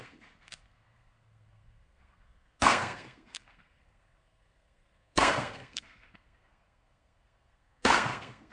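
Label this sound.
revolver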